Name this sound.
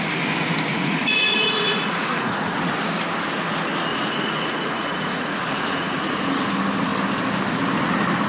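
rain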